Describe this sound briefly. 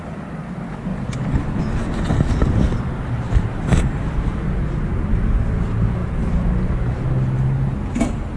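Steady low rumble of city traffic far below.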